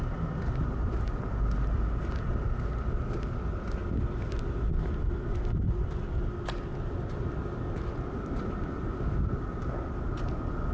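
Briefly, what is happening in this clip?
Outdoor traffic ambience: a steady rumble of car traffic and wind on the microphone, with faint footstep clicks and a few low thumps of wind gusts.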